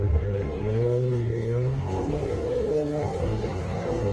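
Can-Am turbo side-by-side's engine running under throttle while driving on sand, its pitch rising and falling as the throttle changes, heard from inside the open cab.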